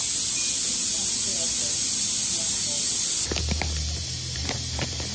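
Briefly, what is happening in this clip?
Steady high-pitched hiss.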